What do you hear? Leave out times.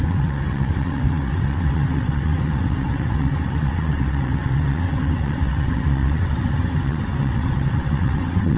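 Hyundai R210 crawler excavator's Cummins diesel engine running steadily while the hydraulic boom and arm are worked.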